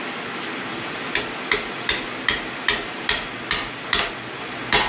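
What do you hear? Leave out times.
Hammer tapping a carrier side shim into place beside the differential carrier bearing in a Ford 8.8 rear axle housing, while setting ring-and-pinion backlash.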